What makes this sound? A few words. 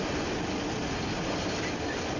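freight train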